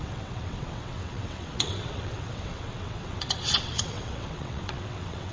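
A few sharp small clicks and taps of hand tools and metal fasteners being handled, with a quick run of clicks just past the middle, over a steady low hum.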